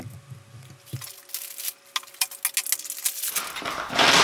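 Dremel 3D45 3D printer powering up after being switched on: a faint steady whine with a run of soft clicks, then a short rush of noise near the end.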